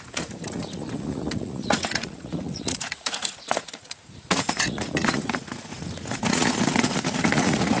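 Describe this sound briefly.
A hard-shell wheeled suitcase is handled and lifted out of a car boot with scattered clicks and knocks.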